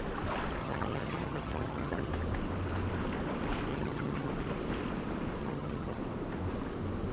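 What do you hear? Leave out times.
Wind buffeting the microphone in uneven gusts over the steady wash of sea surf.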